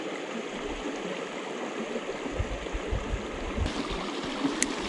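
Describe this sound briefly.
A small, shallow stream running steadily over rocks, with a few faint sharp ticks.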